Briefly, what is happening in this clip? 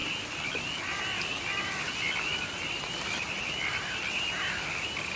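Frogs croaking in a dense, steady chorus that sits high in pitch.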